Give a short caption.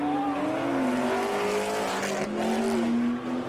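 A car doing donuts, its engine held at high revs while the rear tyres spin and screech on the asphalt. The engine note dips briefly and climbs back several times as the throttle is eased and reapplied.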